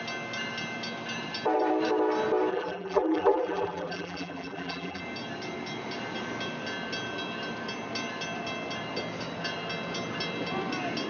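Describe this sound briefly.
Amtrak Northeast Regional train of Amfleet coaches rolling past, wheels clattering over the rails, with steady high-pitched ringing tones throughout.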